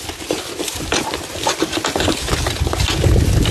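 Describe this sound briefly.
Hooves of a flock of sheep pattering and clicking on a dry dirt track as they walk and trot along.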